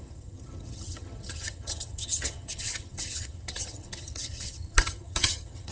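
Deck of oracle cards being shuffled by hand: a string of quick papery flicks and slaps, the sharpest a little after five seconds in.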